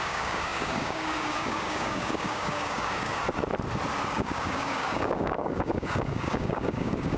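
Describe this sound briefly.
Two JR East E531 series electric trains passing each other at speed.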